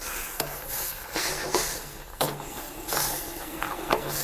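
A pot of crab soup boiling on the stove as tomato pieces are put in, giving irregular soft splashes and knocks.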